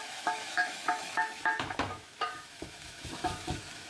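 A wooden spoon stirs a butter-and-flour roux in a stainless steel saucepan, knocking against the pan about three times a second so the metal rings briefly each time, over a light sizzle of the cooking roux. The knocks thin out and grow softer after about two seconds.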